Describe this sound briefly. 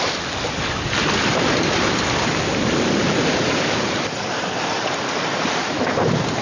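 Wind on the microphone and sea water rushing past the hull of a Westsail sailboat under sail with the engine off, in a rising wind.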